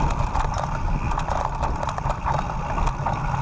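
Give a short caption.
Mountain bike descending fast on a rough gravel track: tyres crunching over loose stones and the bike rattling with constant small knocks, over a steady low rumble of wind on the microphone.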